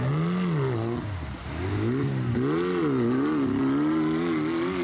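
Tractor engine revving, its pitch rising and falling again and again, with a short drop in loudness about one and a half seconds in.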